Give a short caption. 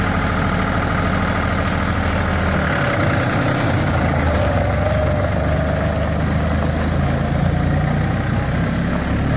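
John Deere 5310 tractor's three-cylinder diesel engine running steadily at low revs while the tractor is driven around.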